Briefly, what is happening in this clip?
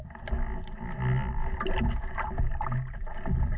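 Underwater recording: the steady hum of a boat motor carrying through the water, with scattered clicks and knocks.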